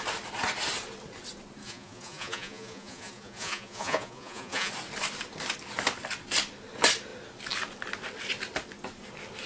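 Hands peeling and seeding a roasted red bell pepper on a brown paper bag: faint, irregular rustles and crinkles of the paper with small ticks and taps as the pieces are pulled apart and moved.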